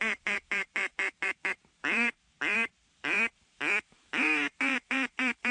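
Mouth-blown mallard duck call sounding a long run of loud hen quacks, a few drawn out and most short and quick at about four a second, blown at a passing flock of ducks to turn them toward the decoys.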